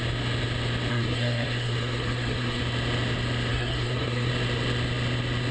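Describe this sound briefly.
Motorcycle engine running under throttle.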